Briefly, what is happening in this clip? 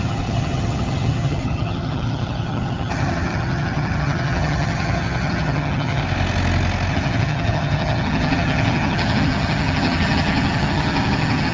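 Mahindra Yuvo 585 4WD tractor's 50 hp direct-injection diesel engine running steadily under load as it drives a rotavator through flooded paddy mud, with a steady low drone.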